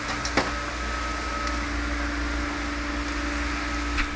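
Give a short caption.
Hand tools and metal transmission parts knocking and clinking at irregular intervals during a TH350 transmission teardown.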